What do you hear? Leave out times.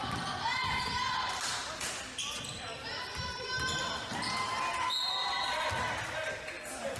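A basketball bouncing on a gym's hardwood floor during play, in an echoing hall.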